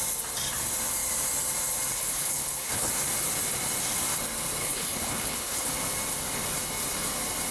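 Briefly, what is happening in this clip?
Wire drawing and ribbing machine running: a steady mechanical din with a high whine over a hiss.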